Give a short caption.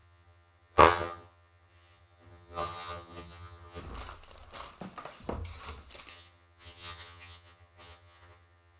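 Foil trading-card packs crinkling and rustling in irregular bursts as they are handled and stacked, with some tearing of wrapper.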